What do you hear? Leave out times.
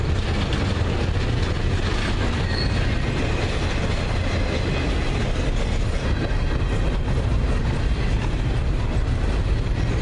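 Doublestack intermodal well cars rolling past at about 25 mph: a steady rumble and clatter of steel wheels on the rails.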